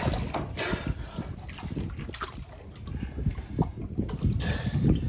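Muffled water churning and sloshing around a camera held at and under the surface of shallow sea water, with a low rumble and a few soft knocks from handling.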